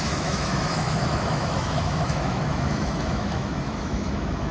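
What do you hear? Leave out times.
A passenger train of heritage carriages rolling past with a steady, loud rumble and rattle of wheels on the rails.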